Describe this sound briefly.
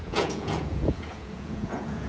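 XCMG XE215C hydraulic excavator's diesel engine and hydraulics running under load as the boom lifts and swings.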